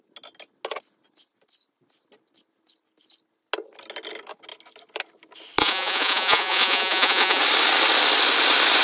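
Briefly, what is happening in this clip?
Aluminium swarf dropped into a steel crucible, with faint scattered metallic clinks and rattles.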